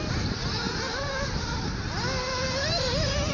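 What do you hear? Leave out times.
Several nitro RC buggy engines racing, their high-pitched whines rising and falling as they rev up and back off.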